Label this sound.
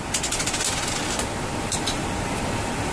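mount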